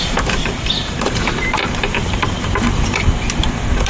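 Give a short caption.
Irregular small plastic clicks and taps as a dash cam power cable is tucked along a car's interior trim panel and handled at the fuse box.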